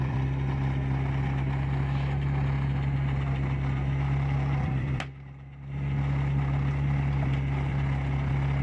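Portable fire pump's engine running steadily at idle as a low, even hum. About four and a half seconds in, a single sharp crack is followed by a brief half-second drop in all sound before the hum returns.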